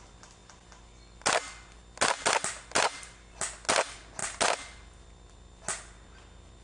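Gas blowback airsoft UMP45 (VFC-Umarex) running on propane, firing about ten sharp single shots in quick, irregular succession, starting about one and a half seconds in, with a last shot a little apart near the end.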